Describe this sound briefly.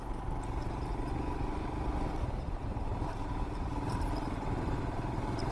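Royal Enfield Himalayan's single-cylinder engine running steadily while the motorcycle is ridden on a dirt trail.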